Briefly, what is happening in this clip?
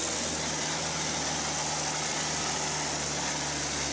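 Isuzu 93 diesel engine of a tracked rice-hauling tractor running under way.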